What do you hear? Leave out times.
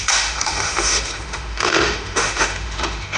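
Thin, brittle ice crunching and crackling: a dense, irregular string of sharp snaps, with a few louder cracks scattered through.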